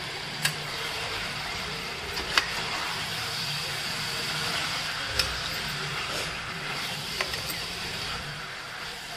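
Marinated chicken sizzling as it fries in hot oil in a kadai, stirred with a metal slotted spoon that clicks sharply against the pan four times.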